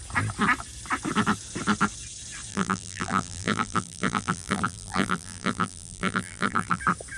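A flock of white domestic ducks quacking, many short calls coming in uneven runs of several a second.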